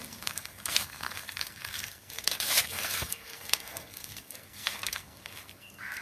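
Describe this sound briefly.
Fibrous orange pulp of a ripe palmyra palm fruit being torn and pulled away from its skin by hand: irregular crackling and rustling of the stringy fibres.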